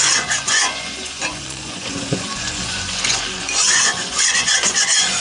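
A spatula stirring and scraping mutton and thick spiced masala around a hot kadai, with the mix sizzling as it is kasha-fried. Scraping strokes come in two bouts, one at the start and one about three and a half seconds in.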